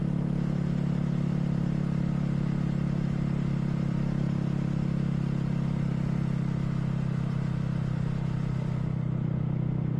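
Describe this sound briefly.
Honda Grom's 125 cc single-cylinder four-stroke engine running at a steady cruise, its pitch holding level, over a steady rush of noise.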